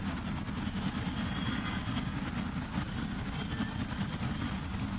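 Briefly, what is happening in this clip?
Steady low rumble of city traffic, an unbroken background drone with an even hiss over it.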